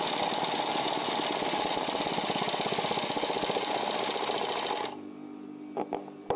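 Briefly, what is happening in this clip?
Sewing machine stitching free-motion embroidery at a steady fast rate, in runs.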